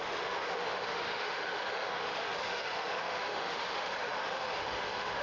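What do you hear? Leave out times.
Passenger train coaches passing at speed: a steady rush of wheel-on-rail noise, with faint high ringing tones above it.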